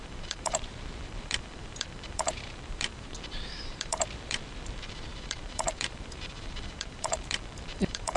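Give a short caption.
Computer mouse clicking: about two dozen sharp, irregular clicks, several in quick pairs.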